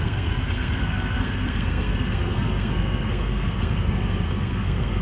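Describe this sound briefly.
Ford 6.0 Powerstroke V8 turbo diesel idling steadily.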